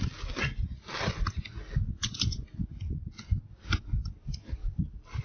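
Scattered keyboard keystrokes, a few separate clicks, over a steady low rumble.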